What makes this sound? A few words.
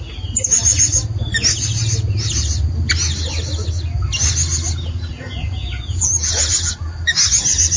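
parrot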